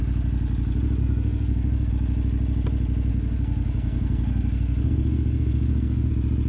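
Twin-cylinder adventure motorcycle engine idling steadily. About five seconds in, its note changes as the bike pulls away slowly. A single brief click sounds midway.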